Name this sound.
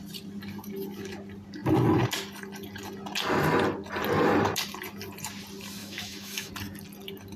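fork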